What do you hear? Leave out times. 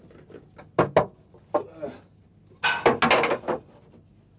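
Knocks and clatter from the trays of a homemade boilie-rolling table being handled, and freshly rolled boilies tipped off a board into a plastic basin. The sound comes in several short bursts of rattling, with quieter gaps between.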